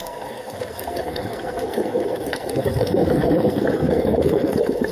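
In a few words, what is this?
scuba bubbles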